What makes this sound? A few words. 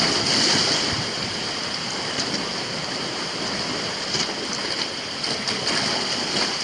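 waves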